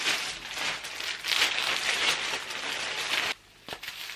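Plastic packaging rustling and crinkling as a wig is pulled out of its bag. The rustling stops suddenly near the end, leaving a couple of faint clicks.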